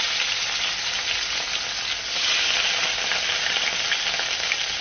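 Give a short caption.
Leaf-wrapped fish parcels frying in hot oil in an aluminium kadai: a loud, steady sizzle.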